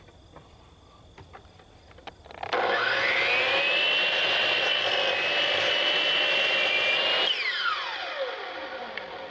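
DeWalt 12-inch miter saw with a Diablo 44-tooth carbide blade starting up about a third of the way in with a rising whine, cutting through a wide oak board at a steady pitch, then switched off and spinning down with a long falling whine. A few light clicks of the board being set in place come before it.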